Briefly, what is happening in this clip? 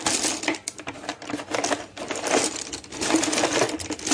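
Loose slate pencils clattering and clicking against each other as a hand stirs through a cardboard box full of them.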